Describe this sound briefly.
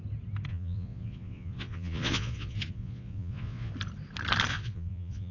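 Fishing gear being handled on a plastic kayak.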